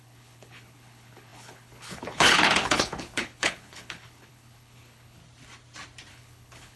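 A person getting up from a desk chair and moving about. About two and a half seconds in there is a loud rustling scrape, then a few short knocks, all over a steady low hum.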